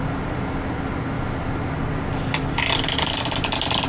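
A deck of playing cards being riffled: a rapid run of light, crisp clicks that starts a little past halfway, heard through an iPhone's small speaker. Before it there is only faint room tone.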